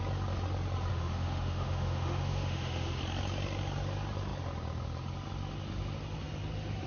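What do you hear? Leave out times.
Engine of an old open-topped four-wheel-drive vehicle running steadily while driving.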